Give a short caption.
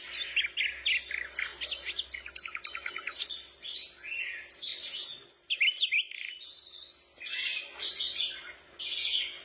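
Brown-chested jungle flycatcher (sikatan londo) singing vigorously: a long, varied run of quick chattering and trilling phrases with only brief pauses.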